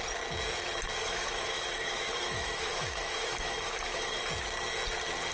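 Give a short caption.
A metal fork mashing soft ripe figs in a glass baking dish, with scattered sharp clicks of the fork striking the glass.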